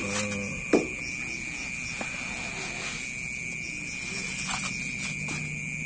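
Night insects chirping in a steady high drone, with a few soft clicks and taps as potting sand and media are worked around the roots of a potted plant.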